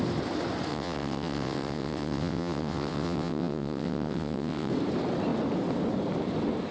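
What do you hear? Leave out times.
A truck running steadily as it drives slowly, its engine noise mixed with a steady rushing noise of wind on the microphone.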